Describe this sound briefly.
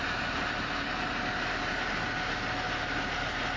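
Fire trucks' engines running as the trucks roll slowly past.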